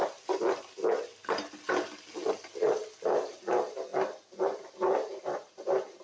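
Wooden spatula scraping and stirring thick curry paste around a pot, in quick regular strokes about two or three times a second. The paste is being fried until the oil separates.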